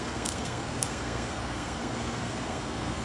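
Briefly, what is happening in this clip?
Gray squirrel gnawing on food held in its paws.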